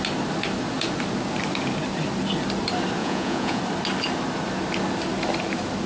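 Light, irregular clicks and ticks of small hand work on a plastic key-fob camera: a tiny screwdriver on the case screws and the plastic case being opened. A faint steady hum runs underneath.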